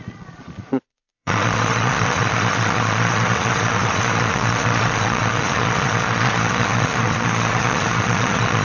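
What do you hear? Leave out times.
Ducks and geese calling over a steady hiss.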